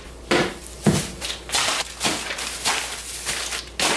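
Plastic grocery bags and food containers tossed one after another onto a kitchen countertop: a quick series of crinkling rustles and soft thumps, about two a second, the heaviest thump about a second in.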